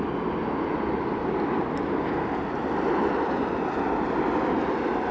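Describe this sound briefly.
Jet airliner engines running, a steady rushing noise with a faint whine.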